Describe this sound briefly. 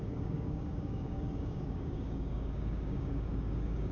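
DAF DB250 double-decker bus heard from inside the passenger saloon while on the move: diesel engine and drivetrain running under the noise of travel.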